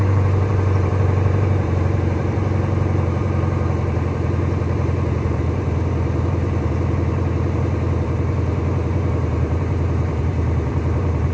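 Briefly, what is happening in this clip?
2003 Mercury Marauder's 4.6-litre DOHC V8 idling steadily through aftermarket Magnaflow mufflers, heard from behind at the twin exhaust tips.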